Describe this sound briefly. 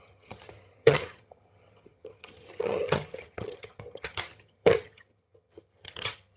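Plastic water bottle being flipped onto a wooden floor: several sharp knocks and thuds as it lands and falls over, with crinkling plastic in between.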